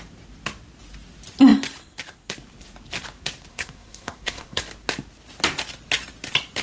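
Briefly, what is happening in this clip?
Tarot deck being shuffled by hand.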